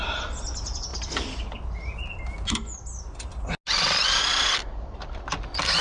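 Cordless impact wrench run in two bursts of about a second each, undoing the cylinder head bolts on a Land Rover 200Tdi diesel engine. A single sharp knock comes a little before the first burst.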